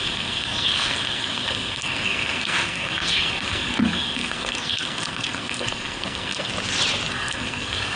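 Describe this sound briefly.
Rural outdoor ambience.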